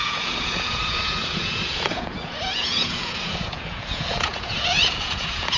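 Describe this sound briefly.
The stock electric motor and gears of a 1997 Radio Shack Enforcer RC truck whining in low gear.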